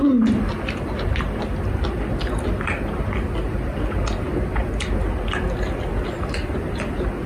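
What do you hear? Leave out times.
Close-miked chewing of a fried momo after a bite, with soft crunches and small wet clicks throughout.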